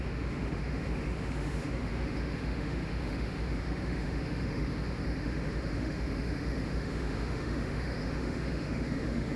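Wellpoint dewatering pump unit running steadily with a constant low hum, drawing groundwater out through the header pipe and wellpoints; it cuts off suddenly near the end.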